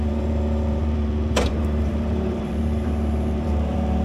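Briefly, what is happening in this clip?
Excavator's diesel engine running steadily.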